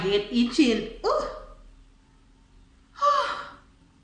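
A woman's excited wordless vocal reactions: a string of voiced exclamations for about the first second and a half, then a short breathy cry with falling pitch, like a gasp or sigh, about three seconds in.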